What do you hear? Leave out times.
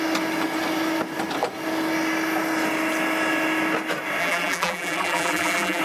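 Tractor-PTO-driven Japa 365 Pro firewood processor at work.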